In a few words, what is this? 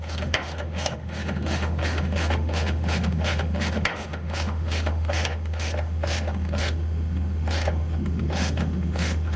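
ratchet wrench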